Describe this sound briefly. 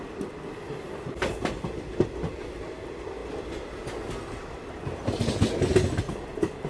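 Passenger train running at speed, heard from an open coach door: wheels rumbling and clicking over the rail joints.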